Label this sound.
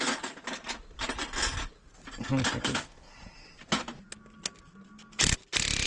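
hand tools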